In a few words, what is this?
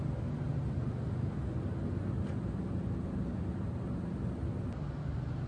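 urban noise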